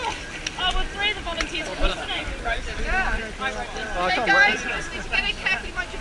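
Several people's voices talking and calling out at a distance, overlapping, with no words clear.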